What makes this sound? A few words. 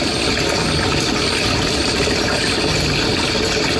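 stream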